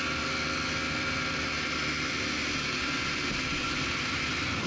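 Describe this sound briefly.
ATV engine running steadily under way on a dirt trail.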